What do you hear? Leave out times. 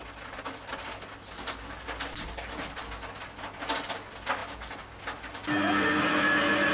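Small steel parts handled with light clicks and one sharp click.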